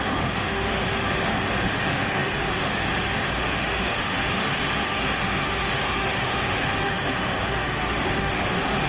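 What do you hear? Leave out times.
Four jet engines of a Boeing 747 running steadily with a high whine as it rolls down the runway.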